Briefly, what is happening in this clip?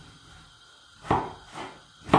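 Kitchen knife chopping a raw potato into small cubes on a wooden cutting board.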